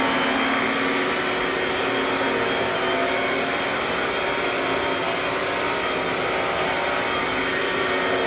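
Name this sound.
vacuum cleaner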